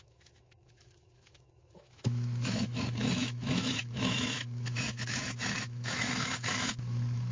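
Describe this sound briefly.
Wood lathe running with a steady motor hum while a turning tool cuts and scrapes the inside of a spinning shoestring acacia crotch bowl, in long rasping stretches.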